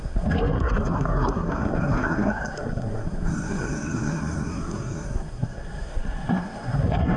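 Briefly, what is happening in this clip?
Scuba diver breathing through a regulator underwater.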